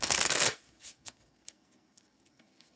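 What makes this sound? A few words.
playing cards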